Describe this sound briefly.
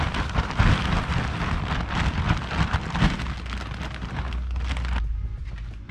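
Potting soil poured from a sack into a plastic planter.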